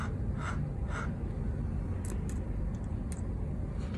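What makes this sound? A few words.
dip pen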